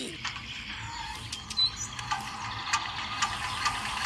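Miniature walking-tractor model being hand-cranked to start: a steady hiss with scattered light clicks that come more often in the second half.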